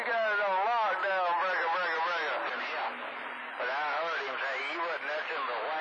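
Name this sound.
CB radio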